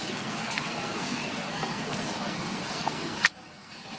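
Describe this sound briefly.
Steady outdoor background noise with no single clear source.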